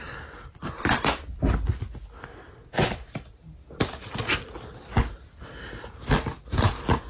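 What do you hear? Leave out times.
Plastic DVD cases being handled: a scatter of sharp clicks and snaps as a case is shut, another picked up and its hinged lid opened.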